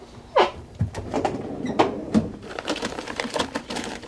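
Rummaging through workshop parts: a run of small clicks and rattles as things are handled, with a short squeak that slides down in pitch about half a second in.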